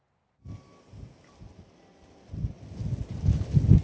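Wind buffeting an outdoor microphone in a snowstorm: a brief dead silence, then faint hiss with irregular low rumbling gusts that grow stronger in the second half.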